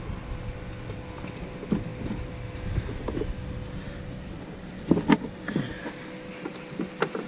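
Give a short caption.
Scattered plastic clicks, knocks and rattles as a Ford 7.3L Super Duty's stock plastic airbox parts are handled and pulled out of the engine bay. A faint steady hum runs underneath.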